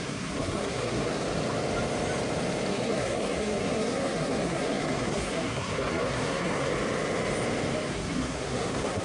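Radio-controlled wheel loader's electric motors whining as it drives and works in sand; the whine rises slowly in pitch, drops about five and a half seconds in, then climbs again.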